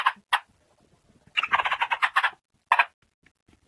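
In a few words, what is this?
dog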